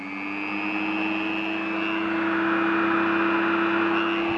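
Handheld rotary tool with a cut-off wheel spinning up to speed, then running with a steady high whine.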